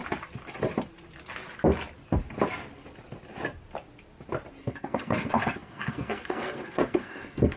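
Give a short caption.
A cardboard box of pistons being unpacked: cardboard flaps and plastic wrap rustle while the plastic-wrapped forged pistons are lifted out and set down on a tabletop with scattered knocks.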